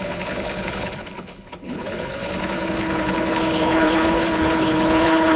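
Electric sewing machine running: it speeds up and holds a steady whine, drops off briefly just before one and a half seconds in, then speeds up again and runs steadily.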